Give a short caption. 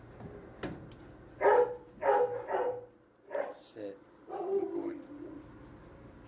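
Dogs barking in a shelter kennel.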